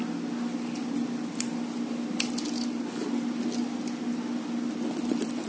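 Shrink-wrapped cardboard box handled and turned in the hands: faint plastic crinkling with a few brief crackles, over a steady low hum.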